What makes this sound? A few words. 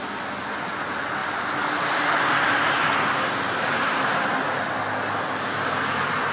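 traffic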